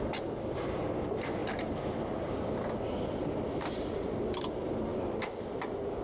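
Sharp metallic clinks and knocks of tools against the valve gear of an EMD locomotive diesel engine, a dozen or so scattered through, with a quick run of them near the end, over a steady workshop noise.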